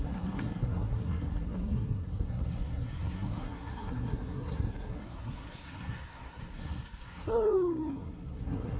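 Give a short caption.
Wind rushing over the microphone of a skier moving downhill.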